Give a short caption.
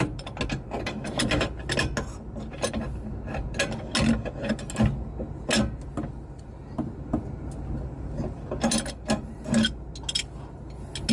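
Hand tool clicking and clinking irregularly on the metal fittings of an aircraft crew oxygen cylinder's valve and pressure line as they are fitted and tightened, over a steady low hum.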